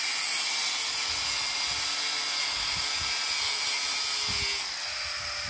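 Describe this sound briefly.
Electric angle grinder with a cutting disc running and cutting through metal.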